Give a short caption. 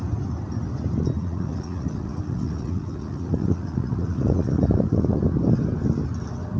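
Steady low outdoor rumble, with scattered light clicks and scrapes.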